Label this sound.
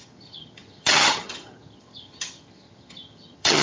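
BB pistol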